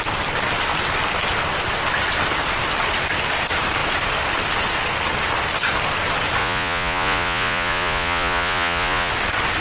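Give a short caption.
Steady rain: an even hiss of rainfall with scattered single drops ticking through it.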